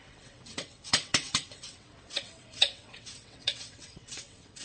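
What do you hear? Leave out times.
Scattered sharp metallic clicks and taps from a steel jar as freshly ground spice powder is knocked out of it onto chicken.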